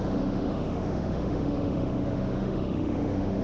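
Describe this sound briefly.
A row of large belt-driven barn exhaust fans running together: a loud, steady rush of moving air with a low motor hum underneath.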